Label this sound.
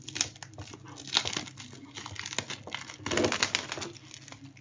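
plastic wrap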